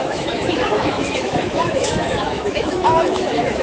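Background chatter of many people talking at once around outdoor café tables and passers-by, a steady babble of overlapping voices with no single voice standing out.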